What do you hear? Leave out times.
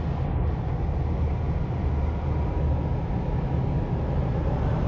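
Steady rush of air around a glider in flight, with a low steady hum underneath.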